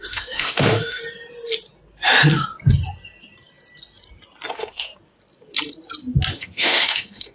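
A person chewing soft, chewy Skwinkles chili candy strips close to the microphone, with irregular wet mouth smacks and clicks, a few of them louder.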